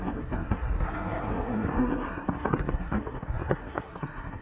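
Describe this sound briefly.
Mountain bike riding over wooden ladder-bridge slats and a dirt trail: a steady low rumble of tyres broken by many sharp knocks and rattles from the bike.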